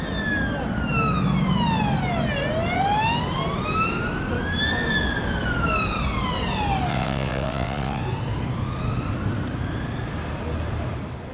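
A siren wailing, its pitch sweeping slowly up and down about every five seconds, over a low steady rumble.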